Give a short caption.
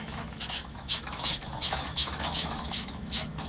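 3/4-inch copper pipe being worked with a hand tubing cutter.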